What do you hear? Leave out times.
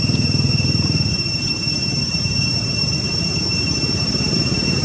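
Steady high-pitched insect drone, holding two even tones over a hiss.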